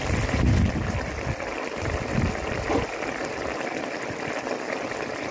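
A watery fig and potato curry boiling in a pan, making a steady bubbling hiss. A low thump comes about half a second in, and a softer one follows a little later.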